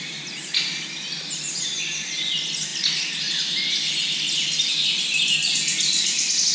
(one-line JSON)
{"title": "Zielonka Forest Landscape Park, Poland - Birds in the morning", "date": "2021-05-22 06:45:00", "description": "early morning trip to Zielonka Forest in Greater Poland Voivodship, Poland; these days finding a place unpolluted with man-made sounds becomes a real challenge so the only suitable time of the day is dawn; Birds seem to like it as well ;)\nRecorded with PCM-D100 and Clippy EM270 Stereo Microphones", "latitude": "52.53", "longitude": "17.11", "altitude": "114", "timezone": "Europe/Warsaw"}